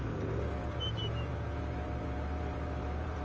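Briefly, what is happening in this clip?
Wood-Mizer hydraulic portable band sawmill running, its engine holding a steady drone.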